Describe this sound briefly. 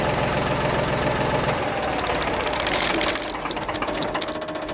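David Brown tractor engine running steadily.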